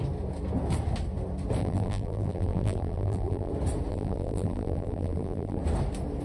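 Twin Honda 250 hp outboards running steadily with the boat under way, heard from inside the wheelhouse as a low rumble mixed with rushing water and wind against the hull, broken by a few irregular knocks.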